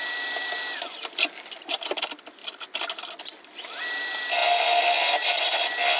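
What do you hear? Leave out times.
A bowl gouge cutting the inside of a spinning bowl of green, wet black walnut on a wood lathe.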